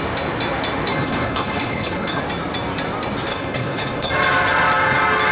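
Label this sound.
crossing bell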